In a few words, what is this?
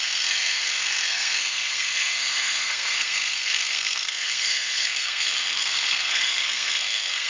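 angle grinder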